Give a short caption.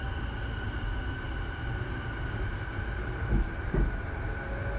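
Sotetsu 12000-series electric train heard from inside a passenger car while running: a steady low rumble.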